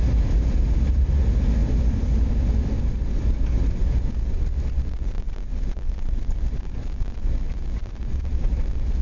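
Steady, deep rumble of a vehicle driving, with wind buffeting the microphone.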